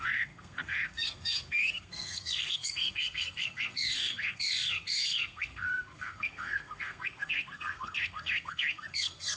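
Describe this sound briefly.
Caged Chinese hwamei singing.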